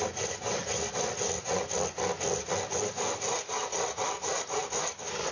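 Fine-toothed hand miter saw cutting through a carbon fiber bicycle seatpost in a plastic miter box, with quick, even back-and-forth strokes that stop shortly before the end. The saw is making a nice smooth cut.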